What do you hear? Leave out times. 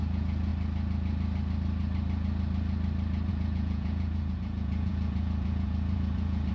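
Narrowboat's diesel engine idling steadily, a low hum with a fast, even beat.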